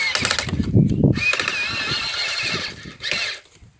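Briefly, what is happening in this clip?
Small geared electric motors of a 1/12-scale Hobby Engine RC crawler crane whining in repeated start-stop bursts as it drives and manoeuvres, with short silences between.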